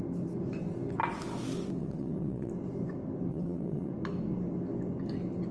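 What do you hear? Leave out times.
Cutlery clinking lightly against a ceramic plate.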